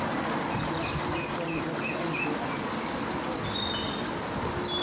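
Small birds chirping in short, high notes over a steady wash of outdoor noise, with water stirring as a person wades and moves a net through a pond.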